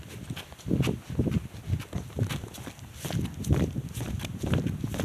Sound effects > Human sounds and actions
Half-sprinting on a concrete floor in work shoes... Recorded with Dolby On app, from my phone